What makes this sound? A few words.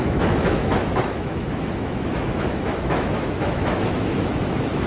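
subway train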